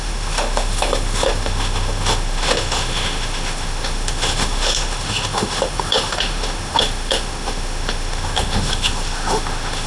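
Irregular light clicks and taps of plastic ignition coil packs and their connector plugs being handled and pushed into place. The sharpest clicks come about five and a half and six and a half seconds in.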